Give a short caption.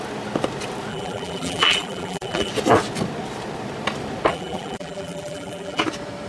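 Santoku knife chopping carrots on a wooden cutting board: about eight separate, irregularly spaced knocks of the blade on the board.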